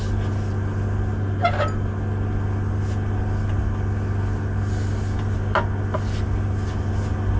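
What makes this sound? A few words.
pouring water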